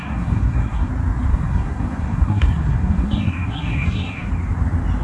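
Small birds chirping in short quick runs of notes, once near the start and again a little past the middle, over a steady low outdoor rumble. A single sharp tick sounds about two seconds in.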